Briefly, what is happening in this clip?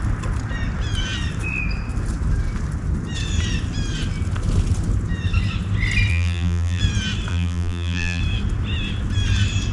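Blue jays calling.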